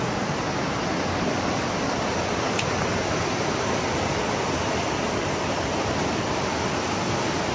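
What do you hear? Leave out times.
Rushing water of the Green River over rapids, a steady dense rush.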